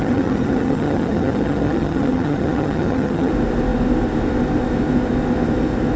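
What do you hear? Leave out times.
Steady room tone: a low, even hiss with a faint constant hum, with no distinct sound events.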